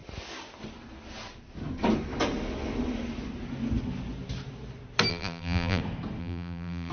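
1998 LG Industrial Systems elevator's car doors sliding open at a floor: a low rumble from the door mechanism starting about one and a half seconds in, with a couple of clunks as they open and a sharp click about five seconds in.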